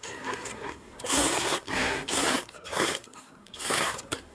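A person slurping instant ramen noodles from a cup: several quick, noisy slurps with short pauses between them.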